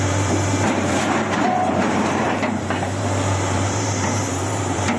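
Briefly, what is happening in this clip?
Komatsu excavator with a scrap shear working: a steady diesel engine hum, broken now and then by clanks and knocks of heavy iron.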